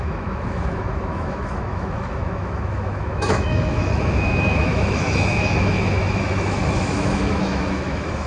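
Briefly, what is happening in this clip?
Inside a JR East E235-1000 series electric train, a steady running rumble as the train slows to a stop.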